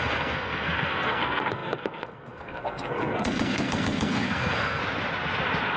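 Two short bursts of rapid automatic gunfire about two seconds apart, over a steady rushing background noise.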